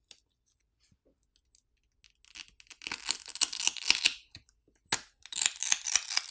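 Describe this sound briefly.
Adhesive under a smartphone battery crackling and tearing as the battery's pull pouch is peeled off the frame. Scattered small crackles and ticks come first.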